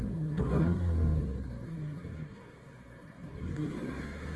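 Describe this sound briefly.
BMW E46 320d's four-cylinder turbodiesel through a straight-pipe exhaust, revved again and again while standing.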